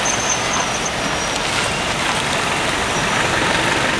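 Steady city traffic noise: cars and taxis running along a busy street.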